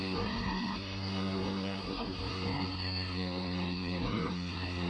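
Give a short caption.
Model airplane's motor and propeller running steadily, heard from a camera mounted on the plane: a high, thin whine held over a low, even buzz.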